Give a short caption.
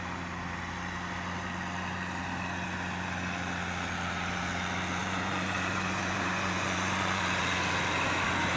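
Kubota M6040 tractor's four-cylinder diesel engine running steadily under load as it works a flooded, muddy paddy field.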